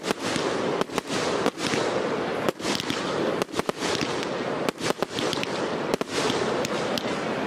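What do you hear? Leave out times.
Fireworks batteries firing in rapid succession.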